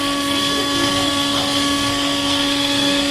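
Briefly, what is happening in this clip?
Steady engine-room machinery hum with a strong constant low tone and fainter higher tones above it, holding an even level throughout. Faint voices can be heard in the background.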